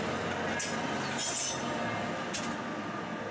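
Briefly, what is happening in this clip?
New Jersey Transit Multilevel double-deck passenger train passing close by, its wheels clattering and rumbling over the rails, with an electric locomotive pushing at the rear.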